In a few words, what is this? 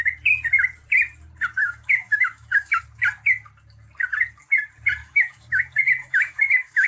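bulbul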